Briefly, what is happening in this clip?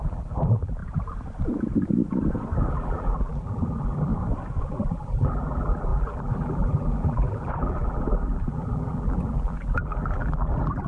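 Muffled, continuous low rumble of water moving against an underwater camera's housing as a snorkeller swims.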